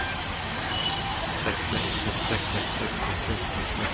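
Steady low rumble and hiss of background noise, with faint indistinct voices in the distance.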